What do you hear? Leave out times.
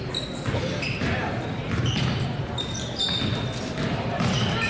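Basketball game in a gym: the ball bouncing on the hardwood amid indistinct voices of players and spectators, echoing in the large hall.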